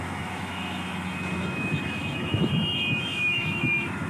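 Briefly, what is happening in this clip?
Tracked rice combine harvester's diesel engine running steadily under load while it cuts and threshes, a continuous drone.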